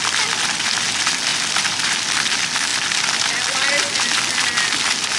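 Splash-pad fountain jets shooting up and splattering onto wet concrete: a steady, hissing patter of falling water.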